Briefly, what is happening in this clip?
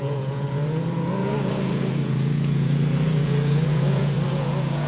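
Race UTV engine revved hard in repeated bursts.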